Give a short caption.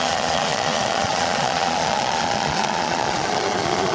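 Skid steer running with its direct-drive brush cutter attachment spinning.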